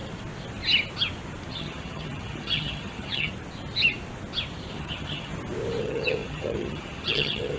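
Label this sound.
bird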